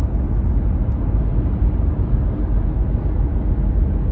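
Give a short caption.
Steady low rumble of a car on the move, heard from inside the cabin.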